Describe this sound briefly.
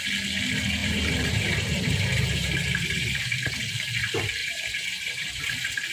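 Chicken deep-frying in hot oil in a wok under a glass lid.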